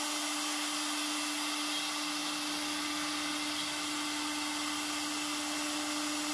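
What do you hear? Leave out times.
Spindle of a two-head CNC wood router running with a steady whine over a broad hiss of cutting.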